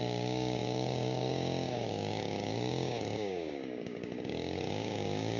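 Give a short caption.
Two-stroke gas chainsaw finishing a cut at full throttle.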